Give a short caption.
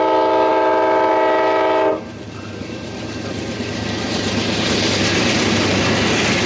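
Multi-tone diesel locomotive air horn on an Amtrak passenger train sounding a short blast.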